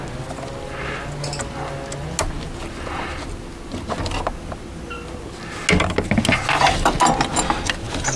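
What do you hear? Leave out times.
Hand and tool work in a car's engine bay.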